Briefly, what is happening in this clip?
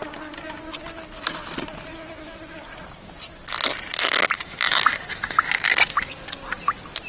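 Steady high-pitched insect drone, with a buzzing like a fly, under intermittent rustling and knocking as produce is handled in a woven basket.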